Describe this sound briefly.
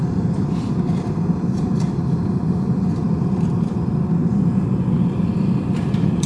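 Vortex-style gas forge running: a steady, loud, low rush of blown flame.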